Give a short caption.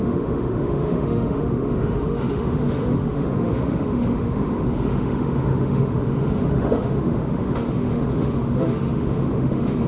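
Electric commuter train running along the line, heard from on board: a steady rumble of wheels on rail with a faint steady hum.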